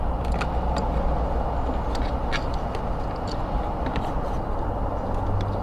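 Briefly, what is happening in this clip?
Scattered small clicks and taps as a stainless LED courtesy light fixture is handled and pressed into its mounting hole in a fiberglass boat hull and its screws are started, over a steady background hiss.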